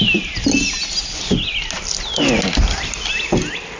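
Birds calling with repeated whistles that slide downward, over several knocks and rustles close to the microphone from hands handling the fly rod and line; one thump about two-thirds of the way in is the loudest.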